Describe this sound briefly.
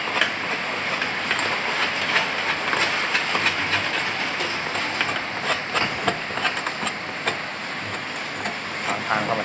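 Irregular metallic clicking and tapping from a socket wrench working on the pulsator's centre bolt inside a top-loading washer tub.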